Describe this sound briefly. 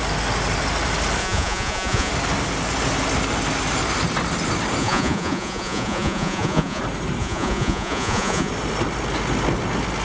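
Zetor tractor's six-cylinder diesel engine running under load as it pulls a loaded dump trailer, a steady drone.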